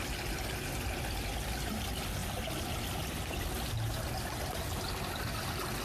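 Water steadily trickling and splashing into a small garden fish pond, fed by the pond's water pumps. A soft low thump about four seconds in.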